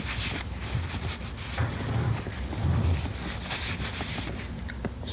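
Paper tissue rubbing and rustling as it wipes peanut butter off a wooden chew stick, in a faint run of short scratchy strokes.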